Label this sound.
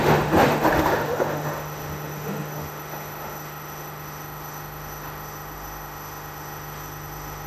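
applause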